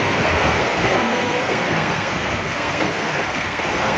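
Heavy rain falling steadily.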